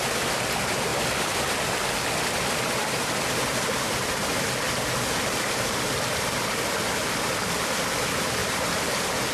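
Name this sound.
stream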